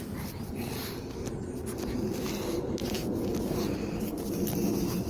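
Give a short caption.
A pug nuzzling and licking at close range: scratchy rustles and small clicks of fur and paws against the phone and clothing, over a low, uneven snuffly noise.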